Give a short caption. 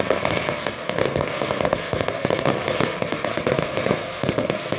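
Fireworks display.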